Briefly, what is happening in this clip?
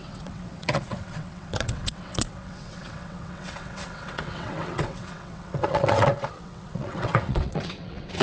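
Scattered knocks, clatter and rustling of hands and a utensil working around a slow cooker crock of baby potatoes.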